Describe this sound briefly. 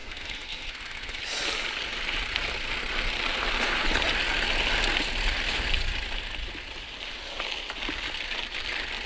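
Mountain bike tyres crunching steadily over a dry dirt and gravel trail, with scattered clicks and rattles as the bike rolls over small rocks.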